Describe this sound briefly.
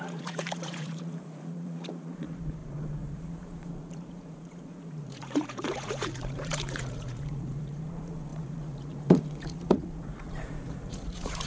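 A hooked bass splashing at the surface beside a kayak in several bursts as it is brought alongside and grabbed by hand, with two sharp knocks in between. A steady low hum runs underneath.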